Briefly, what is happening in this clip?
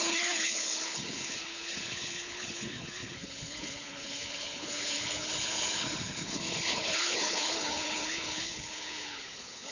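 Radio-controlled monster truck's motor running hard as it drives, its pitch rising and falling with the throttle.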